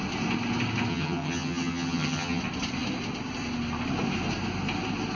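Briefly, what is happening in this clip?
A city bus heard from inside the cabin, pulling away and running up through the gears of its ZF Ecomat automatic transmission: a steady engine drone with a gearbox whine that changes pitch in steps at each shift.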